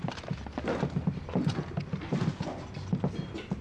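Footsteps of several people walking in on a hard floor: a run of short, uneven knocks of boots and shoes, several a second.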